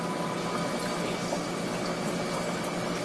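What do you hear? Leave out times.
Steady trickling, bubbling water of a running aquarium.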